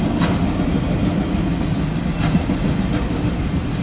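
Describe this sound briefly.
Loaded autorack freight cars rolling past a grade crossing: a steady rumble with sharp wheel clicks at irregular intervals, heard from inside a car.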